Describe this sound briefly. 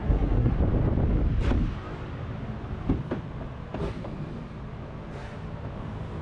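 Doors of a Hummer H2 being handled: a few sharp latch clicks and knocks.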